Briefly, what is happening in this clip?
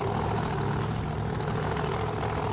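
Big supercharged V8 of a Pro Slammer drag car running steadily at idle, loud and low, with no hard revving.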